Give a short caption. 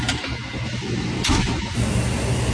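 Metal sheet pan and oven rack sliding and clattering as the pan goes into the oven.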